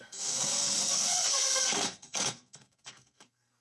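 Cordless drill-driver running for about two seconds to drive a number 8 pan-head sheet metal screw through a steel shelf bracket into particle board shelving, then stopping. A short second burst follows to snug the screw down without stripping it.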